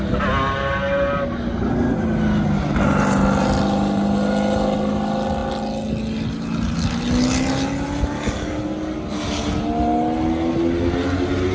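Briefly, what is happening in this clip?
Race car engines at full throttle, pitch climbing and dropping back with each gear change: first a McLaren F1 GTR's V12 accelerating out of a corner.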